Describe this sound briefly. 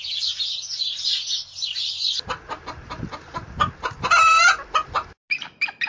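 Chickens clucking as a flock feeds, with one loud, drawn-out squawk among the clucks. Before it comes a dense high-pitched chirring, and after it a few short bursts of rapid high-pitched calls.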